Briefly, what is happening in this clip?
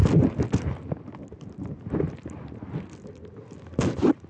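Rustling and irregular thumps of a phone being handled or carried with its microphone covered.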